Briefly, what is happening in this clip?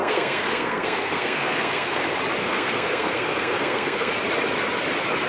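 Heavy hail and rain pelting pavement and parked cars in strong wind: a loud, steady rush of noise.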